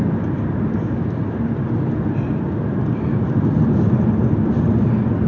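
Steady road and engine noise inside the cabin of a moving car, a low, even rumble.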